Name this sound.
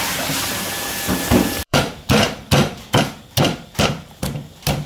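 cooking pot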